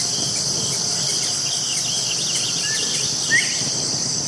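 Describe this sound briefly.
Insect chorus.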